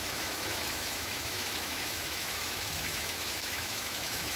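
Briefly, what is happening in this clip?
Heavy, wind-driven rain pouring down in a steady, dense hiss, starting suddenly after a moment of silence.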